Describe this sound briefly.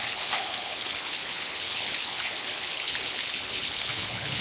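Heavy rain falling steadily, an even hiss of rain on concrete and roofs, with a few louder single taps of drops now and then.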